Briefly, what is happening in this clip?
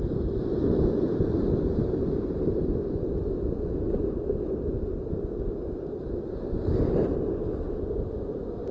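Ocean surf washing and rushing around a camera held down at water level, with wind buffeting the microphone. The water sounds dull and muffled.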